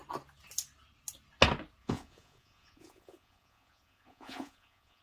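Light clicks and taps of a spice jar with a green plastic cap being handled, with two sharper knocks a little over a second in, half a second apart.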